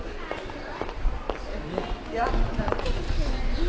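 Footsteps on a cobblestone street, a short click about every half second, over a low steady rumble, with faint voices of people nearby in the second half.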